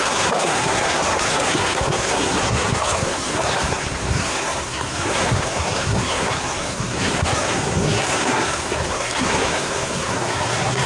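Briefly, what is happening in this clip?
Small waves on a reservoir lapping irregularly at the shore.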